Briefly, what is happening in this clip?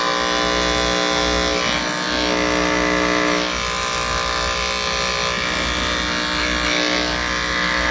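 Wahl electric dog-grooming clippers running steadily while trimming a dog's coat: one even buzzing hum throughout.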